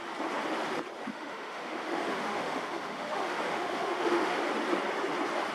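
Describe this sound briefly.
Steady rushing, hiss-like noise with no clear pitch, dropping abruptly in level several times.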